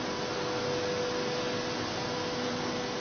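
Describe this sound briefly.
Factory machinery running with a steady hum and a few steady tones.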